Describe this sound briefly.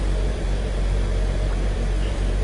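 Steady low hum with a constant background hiss: room tone, with no distinct events.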